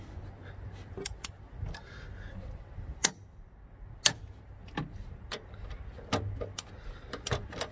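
Torque wrench clicking as the strut top-mount bolts are tightened to 45 ft-lb: a string of single sharp clicks at irregular intervals.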